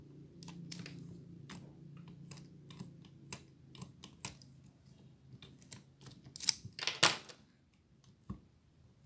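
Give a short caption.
A freshly reassembled VW Saveiro G6 tailgate handle being tested by hand: sharp clicks and snaps from its lock cylinder and lever mechanism as it is worked.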